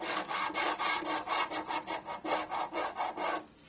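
A coin scraped rapidly back and forth over the latex scratch-off coating of a lottery ticket, about six strokes a second, stopping shortly before the end.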